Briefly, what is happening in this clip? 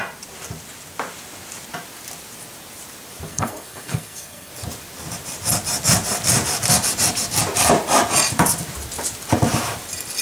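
A cleaver sawing and chopping through a whole pineapple's tough, spiky rind and juicy flesh on a wooden cutting board: crunchy rasping strokes with knocks of the blade on the board.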